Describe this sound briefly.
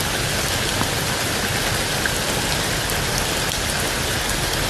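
Steady rain falling under a tree onto wet ground and a puddle, with a few louder single drops landing now and then.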